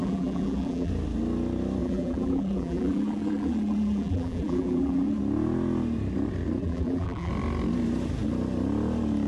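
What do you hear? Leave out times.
Off-road vehicle engine running under way on a trail, its pitch rising and falling again and again with the throttle.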